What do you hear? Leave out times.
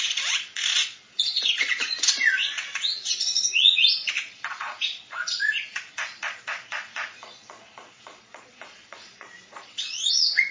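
A caged white starling (jalak putih) singing: sharp whistles and slurred, gliding notes.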